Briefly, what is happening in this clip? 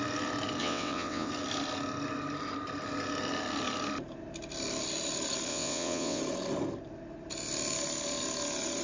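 Wood lathe running while a tool scrapes the spinning wood: a steady rasping over the motor's hum.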